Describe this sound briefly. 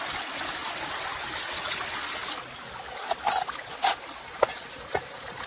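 Shallow stream water trickling and splashing over rocks.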